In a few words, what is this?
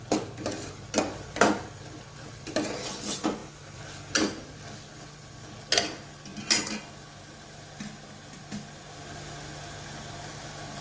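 ladle stirring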